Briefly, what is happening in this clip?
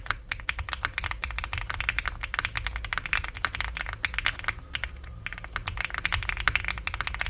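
Rapid typing on a custom mechanical keyboard: lubed OwLab Tungsten 63g linear switches, an FR4 plate, ABS keycaps and an aluminium case without case foam, giving fast runs of keystrokes.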